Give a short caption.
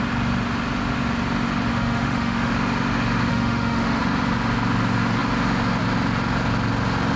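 Diesel engine of a red International Harvester farm tractor working under heavy load as it pulls a weight-transfer sled.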